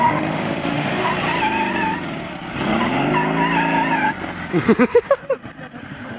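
Sidecar motorcycle engine revving up and down twice as the outfit swerves, with tyre squeal on the asphalt. A quick run of short pulses follows, and the sound cuts off suddenly near the end.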